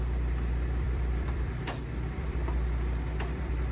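Heavy diesel engine running steadily at idle, with three sharp clicks over it.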